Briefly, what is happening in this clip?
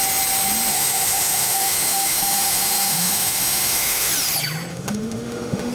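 Einhell TC-TS 2025 table saw running with no load, its motor whining steadily.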